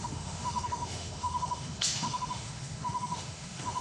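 A bird calling over and over: short groups of rapid pulsed notes at one steady pitch, repeating about every three quarters of a second. About two seconds in there is one sharp click.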